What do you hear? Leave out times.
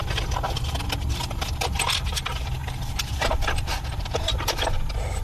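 Handling clatter: a folding wooden table top with metal hinges is unfolded and set onto a metal lunch box, with scattered clicks, wooden knocks and small metal clinks over a steady low rumble.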